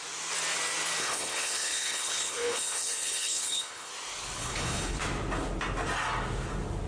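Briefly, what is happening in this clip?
Angle grinder with a wire wheel brush scrubbing rust and corrosion off a steel tail-light cover plate: a harsh scraping hiss over the grinder's steady whine.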